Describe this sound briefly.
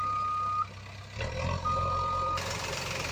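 A truck engine running with a steady low hum.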